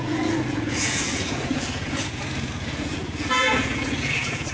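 Street traffic sound with a vehicle engine running steadily, and a single short vehicle-horn honk about three seconds in, the loudest sound.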